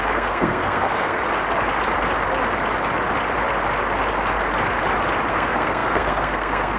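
Studio audience applauding: steady, dense clapping with no breaks.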